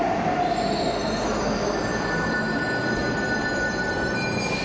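Santiago Metro train running, heard from inside the car: a steady rumble with several high-pitched squealing tones that set in about a second in and hold steady.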